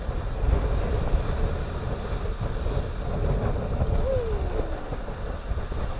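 Steady wind rumble on the microphone over ocean surf washing against shore rocks. A brief falling tone sounds about four and a half seconds in.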